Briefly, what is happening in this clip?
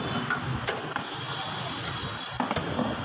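Street traffic noise: a steady hum of passing motor vehicles, with a few sharp clicks or knocks.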